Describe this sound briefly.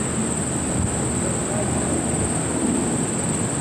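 Steady high-pitched insect chorus over a low rumble, with a few faint clicks.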